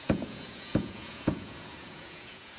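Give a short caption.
Hammer blows on timber.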